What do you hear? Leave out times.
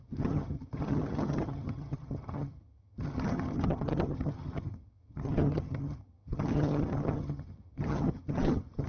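Long nails scratching and rubbing fast and hard through hair on a scalp, close to the microphone.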